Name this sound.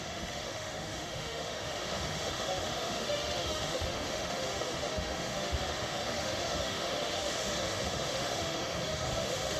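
firework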